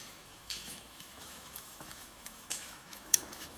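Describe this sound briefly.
Irregular footsteps on a debris-strewn concrete floor and stairs, scuffing and clicking.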